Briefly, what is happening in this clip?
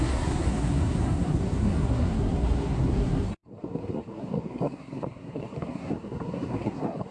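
Storm waves crashing against a seawall under strong wind, with the wind buffeting the microphone in a loud, steady rush.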